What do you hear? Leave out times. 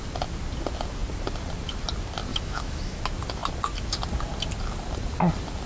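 Someone chewing crunchy cooked wild bird meat: small crunches and clicks of the bite.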